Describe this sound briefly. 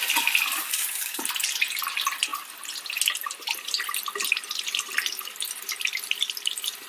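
Bathroom sink faucet running onto fingers held under the stream, water splashing and spattering unevenly as the hand moves.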